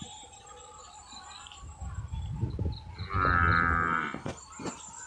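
A single moo from a farm animal, one call about a second long midway through, over a faint steady high-pitched drone.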